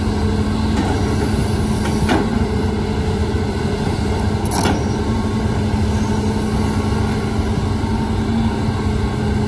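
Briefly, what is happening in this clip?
Hitachi crawler excavator's diesel engine running steadily with a constant pitch as it digs sand around a stuck dump truck.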